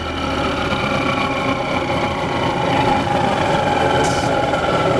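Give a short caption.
Electric motors on a competition robot whining at a steady high pitch.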